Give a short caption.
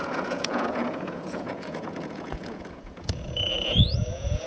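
Sebart Katana radio-controlled model plane taxiing on the runway, its motor giving a steady whir.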